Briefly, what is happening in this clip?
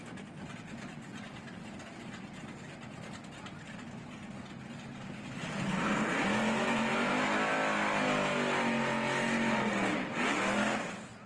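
Drag-racing car doing a burnout.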